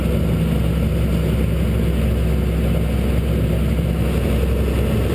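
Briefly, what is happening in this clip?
An engine running steadily with a low, even drone that holds the same speed throughout.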